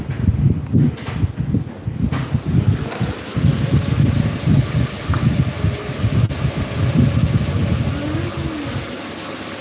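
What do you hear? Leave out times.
Electric fans running: a steady rush of air with a faint motor hum.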